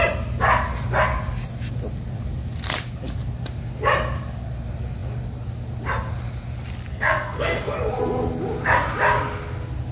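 A dog barking in short, scattered barks, with a sharp click about three seconds in.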